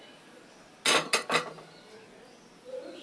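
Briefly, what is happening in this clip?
Cookware clinking on a steel cooking pot.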